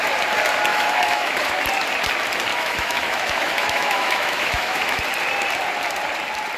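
Large crowd applauding and cheering, with scattered shouts and whoops in the clapping. The applause eases off gradually near the end.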